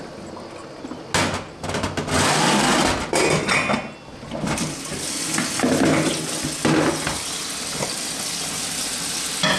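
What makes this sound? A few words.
running water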